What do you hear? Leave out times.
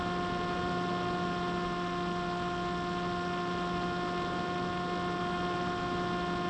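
The electric motor and propeller of a ParkZone F-27 Stryker flying wing, heard from its onboard camera as a steady buzzing whine over wind rush. The pitch steps up as the throttle is raised.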